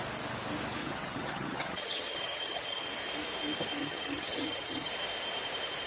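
Steady high-pitched chorus of insects, unbroken throughout. A low hum under it stops abruptly about one and a half seconds in.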